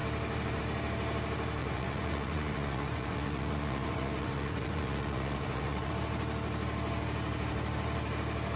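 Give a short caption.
Mobile car baler's engine and hydraulic power unit running steadily while its grab arm works.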